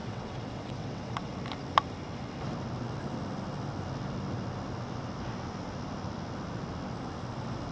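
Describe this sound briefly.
Steady faint background hiss with a low hum, broken by a few soft, scattered clicks.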